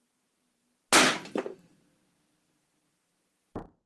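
Loud sharp bang of nitrocellulose packed into a spent brass shell casing detonating, set off by an exploding bridgewire detonator, about a second in. A second crack follows half a second later, then a short fading ring. Near the end a shorter, quieter bang is cut off abruptly.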